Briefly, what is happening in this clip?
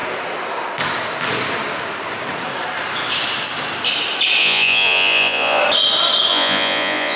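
Basketball game sounds in a large hall with reverberation.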